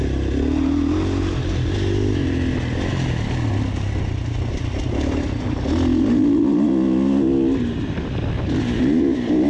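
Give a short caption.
2021 GasGas MC 450F motocross bike's single-cylinder four-stroke engine under hard riding, its note rising and falling over and over as the rider opens and closes the throttle and shifts.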